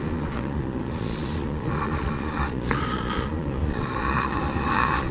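A few slow, breathy breaths close to the microphone, over a steady low background rumble.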